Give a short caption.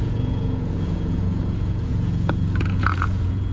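An engine running steadily at an even speed.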